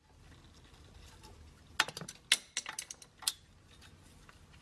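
Light metallic clicks and taps, about half a dozen bunched between two and three and a half seconds in, as a thin metal pick is worked between an ABS wheel speed sensor and the steering knuckle to pry the sensor out. A low steady hum runs underneath.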